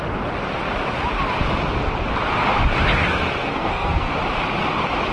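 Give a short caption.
Rushing whitewater of a big river at high flow, a steady loud rush, with wind buffeting the microphone.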